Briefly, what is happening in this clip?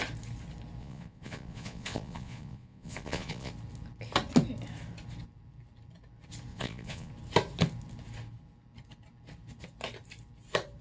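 Tarot cards being shuffled and handled by hand: an irregular run of light clicks and snaps, some louder than others, with brief quieter gaps.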